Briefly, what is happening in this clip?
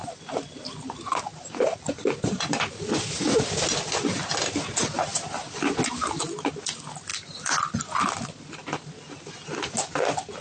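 Dry clay pieces being bitten and chewed, making an irregular run of crunches and gritty crackles.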